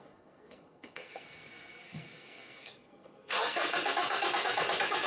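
A four-cylinder car engine being cranked by its starter motor with fuel and ignition disabled, so it turns over without firing: an even, fast chugging of about five pulses a second that starts suddenly about three and a half seconds in. This is the cranking for a compression test, and it comes after a fainter steady whir.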